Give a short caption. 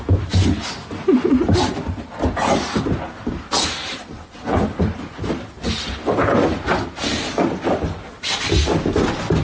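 Basenji dog rubbing its face and body along the carpet and rolling on its back to dry itself after a bath, giving many irregular short scuffs and rustles.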